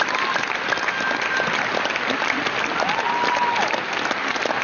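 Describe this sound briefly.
Large concert audience applauding steadily, with a few shouted voices from the crowd rising above the clapping now and then.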